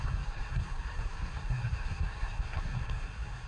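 Wind buffeting the microphone over the steady drone of a 9.9 hp Mercury outboard running the boat at speed, with a few short sharp ticks.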